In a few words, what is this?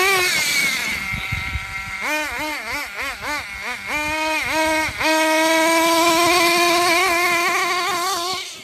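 RC car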